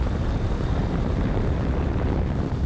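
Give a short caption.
Yuneec Typhoon G quadcopter's electric motors and propellers running in flight, a steady purr heard close up from the camera on board, its tone shifting slightly as the drone manoeuvres.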